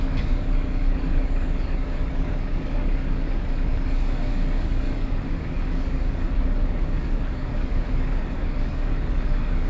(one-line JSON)
{"title": "Sec., Zhongshan Rd., 蘇澳鎮聖湖里 - Traffic Sound", "date": "2014-07-28 13:19:00", "description": "At the roadside, Traffic Sound, Trains traveling through, Hot weather", "latitude": "24.61", "longitude": "121.83", "altitude": "25", "timezone": "Asia/Taipei"}